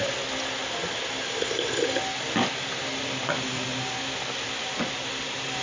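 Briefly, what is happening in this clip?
Steady background hiss with a faint low hum, broken by a few light clicks and knocks.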